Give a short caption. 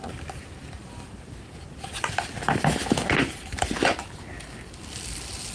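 Plastic toy containers clicking and clattering as they are handled and opened, and styrofoam foam beads poured out in hissing, rustling streams onto clay in a glass dish.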